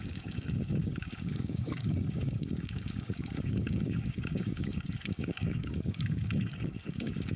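Underwater sound as picked up by a submerged camera: a dense, low rumble of moving water with many scattered sharp clicks and crackles. The rumble drops out for a moment near the end.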